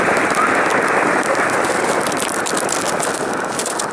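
Campfire burning: a steady hiss of flames with many small crackles and pops.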